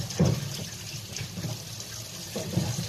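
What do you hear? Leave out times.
Kitchen tap running into a sink while dishes are washed, with a few clinks and knocks of utensils.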